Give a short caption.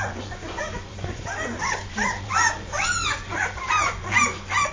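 A litter of two-and-a-half-week-old Dogue de Bordeaux puppies whimpering and squeaking, many short high whines overlapping one after another.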